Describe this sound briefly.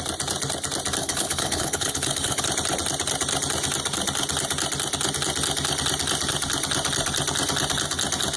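Homemade Stirling engine built from scrap (jar displacer, half-inch pipe piston and coupling cylinder, wire linkages, CD flywheel) running steadily, its moving parts clicking in a fast, even ticking rhythm.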